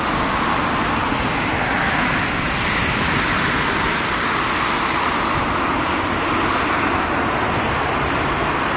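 Twin turbofan engines of an Airbus A330-200 airliner at takeoff thrust, a steady jet noise as it rolls, lifts off and climbs out.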